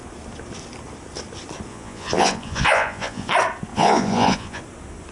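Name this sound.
dog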